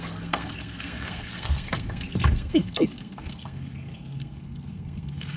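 Hooked largemouth bass splashing at the water's surface beside the boat as it is played in and a landing net is dipped under it, with water trickling and a few sharp knocks about one and a half to two and a half seconds in. A low steady hum runs underneath.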